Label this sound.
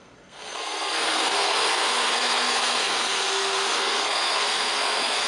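table saw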